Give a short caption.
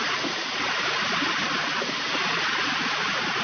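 Steady outdoor ambience: an even, unbroken hiss with no distinct calls or knocks.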